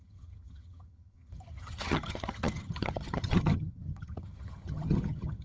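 Split firewood logs clattering and knocking together as they are handled and stacked by hand, a run of sharp wooden knocks starting about a second in and another cluster near the end, over a low wind rumble on the microphone.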